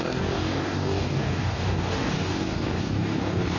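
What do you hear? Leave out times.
BMW E36 318i's 1.8-litre four-cylinder engine exhaling through an NDK Pro Twin dual-tip muffler with no resonator, loud as the car pulls away and drives off.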